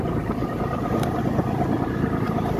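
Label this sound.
boat engine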